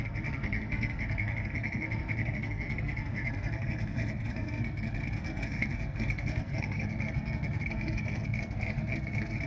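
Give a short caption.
Car engine running steadily with a low rumble, with a steady high-pitched whine over it.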